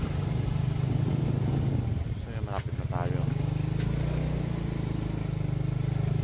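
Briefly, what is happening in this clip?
Small motorcycle engine running steadily while riding.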